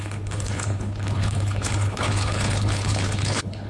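Plastic parcel packaging crinkling and rustling as it is cut open with scissors and handled, with many small crackles and a sharp click about three and a half seconds in.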